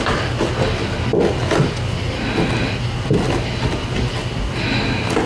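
Thin plastic body of a clear stackable shoe box being folded and handled: irregular crinkles and taps of plastic, the sharpest about a second in.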